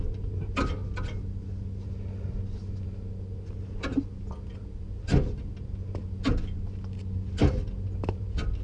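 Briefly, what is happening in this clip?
Scattered metal clinks and knocks from the stock exhaust of a 2016 Mustang GT as the catback pipes are worked and pulled at the joint with the stock catalytic converters.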